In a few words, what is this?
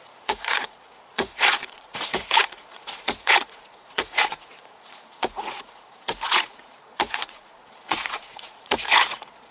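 wood chopping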